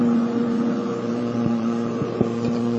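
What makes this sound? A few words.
electric lawn mower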